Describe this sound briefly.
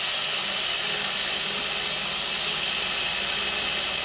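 Small electric motor driving a homemade string-loop cat toy, running with a steady high whine.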